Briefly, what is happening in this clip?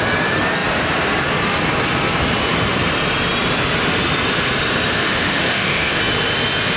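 Boeing 737 turbofan engine starting.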